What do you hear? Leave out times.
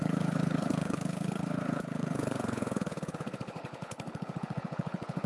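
Riding lawn tractor's engine.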